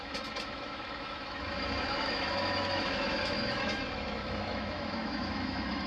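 Nissan Diesel city bus's diesel engine pulling away from a stop; the engine note rises and grows louder about one and a half seconds in as the bus accelerates off.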